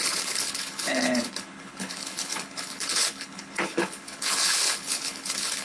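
Thin plastic packaging crinkling and rustling as it is handled and unwrapped, with a sharp click about three and a half seconds in.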